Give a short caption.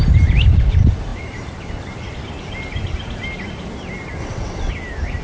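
Northern cardinal singing in the background: a long series of short whistled notes, many sweeping downward, mixed with chattering. Low rumbling noise.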